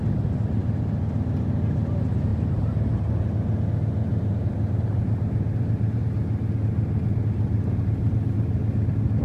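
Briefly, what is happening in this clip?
A river cruise boat's engine running steadily, a low, even drone that does not change.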